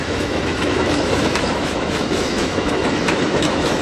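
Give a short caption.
Horn salute from an Amtrak passenger train led by a Siemens Charger locomotive: a series of long and short blasts on a multi-note air horn.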